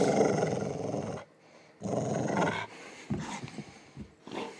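Pit bull growling: a long, rough growl of about a second and a half, a shorter one about two seconds in, then a few short, fainter growls near the end.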